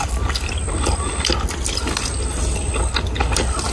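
A person faintly biting and chewing a grilled chicken wing, heard as small irregular clicks and crunches over a low steady hum.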